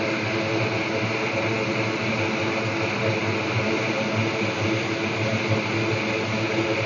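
Steady whir of fans, with a low hum under it, from a bench air filter and fume extractor running.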